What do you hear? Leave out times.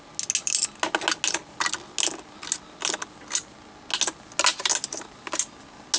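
Lipstick tubes clicking and clattering against one another and against a clear acrylic lipstick organizer as they are picked out of a drawer and slotted in, in irregular sharp taps.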